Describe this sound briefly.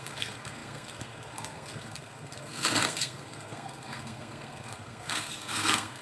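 Gas stove burner running under chicken drumsticks on a wire grill rack, with a few short louder bursts as flames flare up around the meat.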